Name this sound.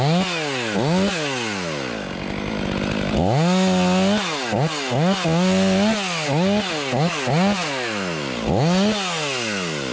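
chainsaw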